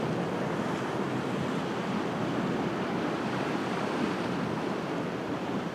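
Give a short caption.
Surf and breaking waves with wind buffeting the microphone: a steady, fairly loud rush of water and wind.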